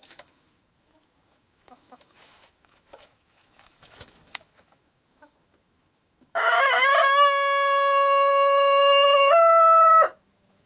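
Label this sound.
rooster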